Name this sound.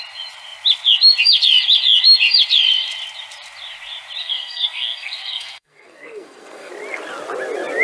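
songbird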